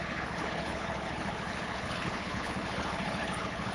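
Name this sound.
engine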